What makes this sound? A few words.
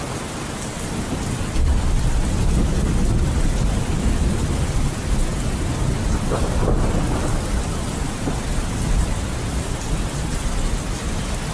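thunderstorm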